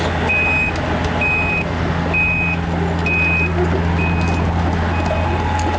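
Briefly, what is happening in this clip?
Takeuchi TB153FR mini excavator's diesel engine running steadily under load while the machine tracks.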